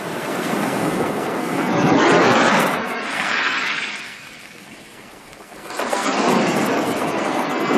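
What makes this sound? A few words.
ocean waves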